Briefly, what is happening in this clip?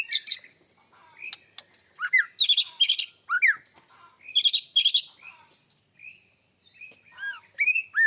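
White-rumped shama (murai batu) singing vigorously: quick, varied phrases of loud whistles that sweep up and down in pitch, mixed with short sharp notes, with brief pauses between phrases.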